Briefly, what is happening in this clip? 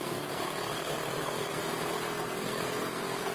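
Continental 4A084 air-cooled flat-four engine of a mini-airboat running steadily with its propeller turning; its speed rises a little and settles back.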